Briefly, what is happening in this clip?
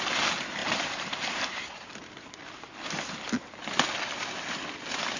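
Footsteps through dry leaves and forest undergrowth, with foliage brushing and crackling against the walker in irregular swishes and a few sharper snaps.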